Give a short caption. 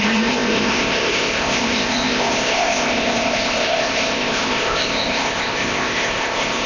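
Hydraulic waste-paper baler and its feed conveyor running: a steady machine hum with a constant low whine.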